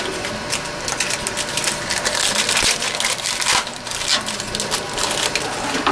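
Foil wrapper of a trading-card pack crinkling and tearing as it is opened by hand: a run of quick crackles, densest in the middle, with two sharper clicks about two and a half and three and a half seconds in.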